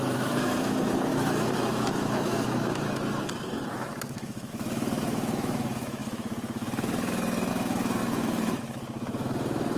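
ATV engine running while riding, its pitch and level rising and falling with the throttle. It eases off briefly about four and a half seconds in and again about eight and a half seconds in.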